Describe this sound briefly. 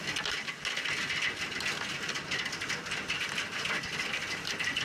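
Hailstorm.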